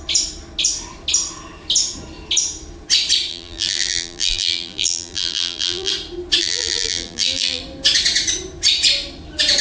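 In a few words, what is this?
shrike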